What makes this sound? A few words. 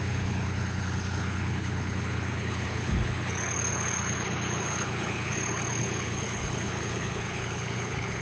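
car engine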